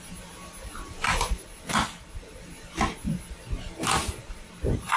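Sharp clicks at a computer as the code is run: six or seven single clicks about a second apart, a couple of them in quick pairs, the loudest about two seconds in.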